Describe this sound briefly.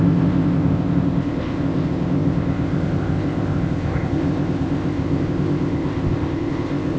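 Small speedboat's engine running hard at speed.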